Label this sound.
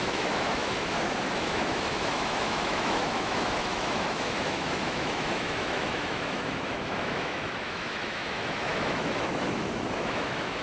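wind noise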